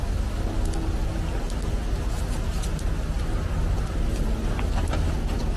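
Small outdoor fire crackling: scattered sharp pops and clicks over a steady low rumble.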